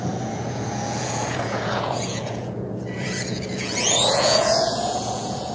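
Electric whine of a Haiboxing 16889 RC truck's stock brushed 390 motor and drivetrain on 3S power, running flat out on asphalt. The whine glides in pitch and swells to its loudest about three and a half seconds in, as the truck passes close.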